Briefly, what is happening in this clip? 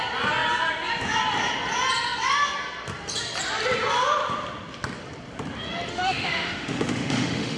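Basketball dribbled on a hardwood gym floor during play, with a steady run of untranscribed voices from players and coaches throughout.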